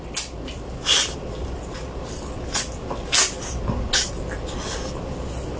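Close-miked eating sounds from a person chewing braised chicken pulled off the bone by hand: wet lip smacks and chewing, with about five sharp smacks, the loudest about three and a half seconds in.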